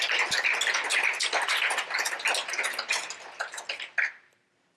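Audience applause, thinning out and dying away about four seconds in.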